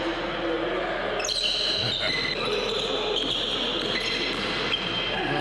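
Indoor pickup basketball game: a ball bouncing and sneakers squeaking on the hardwood court, with players' voices in the gym. The sound changes abruptly about a second in.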